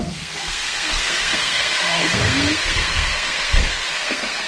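Cubed raw potatoes dropped into a pan of hot oil and onion-spice masala, setting off a loud, steady sizzle that builds over the first second. There are a few low knocks later on.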